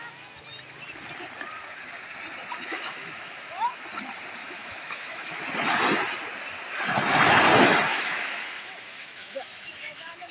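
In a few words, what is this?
ocean waves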